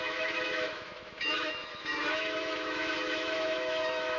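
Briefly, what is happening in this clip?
Steam chime whistle of ATSF 3751, a 1927 Baldwin 4-8-4 steam locomotive, sounding several notes at once as the engine passes at speed.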